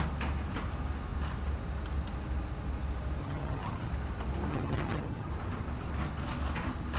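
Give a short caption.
Steady low rumble of wind buffeting the microphone, with scattered clicks and knocks as a plastic Bruder MAN toy dump truck is handled and pushed over the ground.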